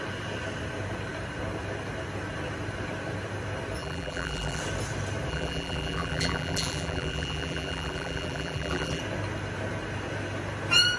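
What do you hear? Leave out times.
Electric motor-driven wood lathe running with a steady whine and hum as it spins a wooden cot-leg blank.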